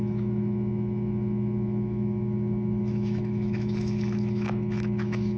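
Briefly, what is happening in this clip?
Steady low electrical mains hum, with a few faint rustles and light taps from hands handling a plush toy and its tag.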